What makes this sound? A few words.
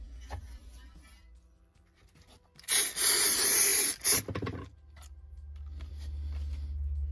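paper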